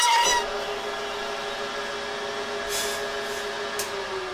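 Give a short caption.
Drill press turning a bi-metal hole saw slowly through quarter-inch stainless steel plate.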